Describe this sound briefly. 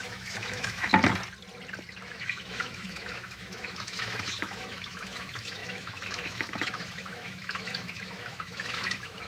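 Kitchen tap running and splashing into a metal tray as hands scrub pieces of cow's foot under the stream.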